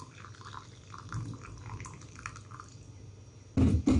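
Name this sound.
knock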